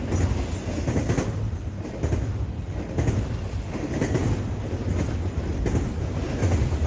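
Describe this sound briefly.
Double-stack intermodal train's container well cars rolling past, a steady heavy rumble with a continuous clatter of wheel clicks.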